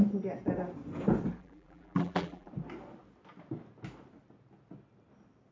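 Hard plastic knocks and clacks from handling a cordless stick vacuum: a couple of sharp ones about two seconds in and another near four seconds, as the vacuum is set down and its handle pressed into the main body.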